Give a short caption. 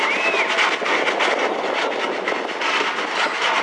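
Ambient sound of an amateur football match: a steady noisy wash with faint distant shouts and calls from the pitch and stands.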